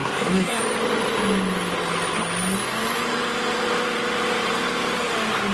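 Front-loading garbage truck's engine running with its note shifting a few times as the hydraulic forks lift a dumpster over the cab, with a thin high whine that wavers in pitch.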